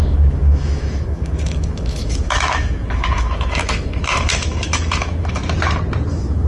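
Motorcycle ignition key being worked in its switch, with the other keys on the ring clinking against it: a cluster of light metallic clicks and jingles lasting about three and a half seconds, starting a couple of seconds in. The ignition is switched on without the engine being started.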